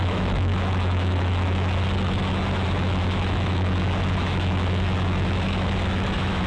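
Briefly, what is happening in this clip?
Align T-Rex 450 electric RC helicopter's rotor and motor in flight, heard very loud from a camera mounted on the helicopter: a steady low drone with a strong hum and a thick rushing wash over it, unchanging throughout.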